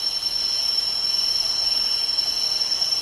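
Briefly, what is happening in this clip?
Jungle insect chorus: several steady, high-pitched drones at different pitches layered over one another, with a fainter lower drone beneath.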